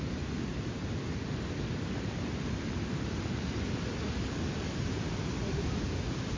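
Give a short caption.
Niagara River rapids rushing: a loud, steady roar of whitewater, heaviest in the low range.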